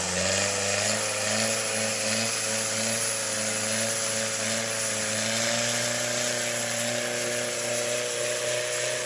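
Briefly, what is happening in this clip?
Off-road 4x4's engine held at high revs in a steady drone while the vehicle churns bogged in deep clay mud on its winch line, the revs wavering slightly now and then.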